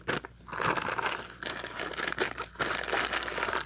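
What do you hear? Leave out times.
Plastic wrapping and a plastic bag being handled and crumpled: irregular crinkling and rustling.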